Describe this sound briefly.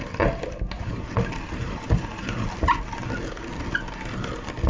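Hand-cranked meat grinder crushing candy-coated chocolate Smarties, a steady grinding rasp with frequent sharp cracks.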